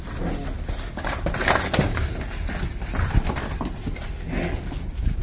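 Cattle walking about a pen, irregular hoof steps and scuffs on a packed-dirt floor.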